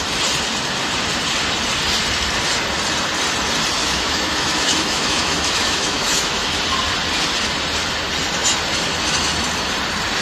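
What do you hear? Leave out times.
A train running on the station tracks: a steady, even rumble with no break.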